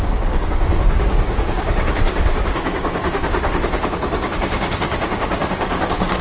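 Distant narrow-gauge steam locomotive working, its exhaust beating in a rapid, even rhythm over a steady low rumble.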